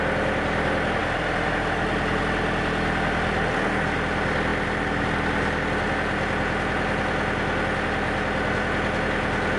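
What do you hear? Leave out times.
Yanmar EF342J tractor's diesel engine running steadily.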